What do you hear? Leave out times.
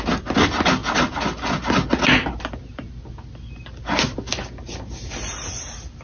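A knife blade slitting the tape along a cardboard box's seam.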